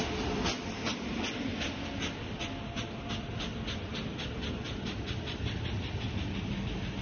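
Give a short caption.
An electric locomotive and its passenger coaches passing close by at speed. First comes a loud rush as the locomotive goes past.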